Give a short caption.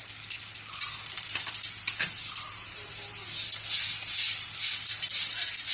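Hot oil sizzling and crackling in an aluminium kadai.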